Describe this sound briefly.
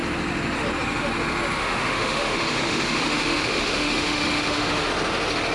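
A vehicle engine running steadily under crowd voices.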